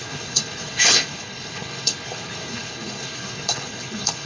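Computer mouse clicking as a newspaper page is moved on screen: four sharp single clicks a second or more apart, with one louder, slightly longer noise about a second in.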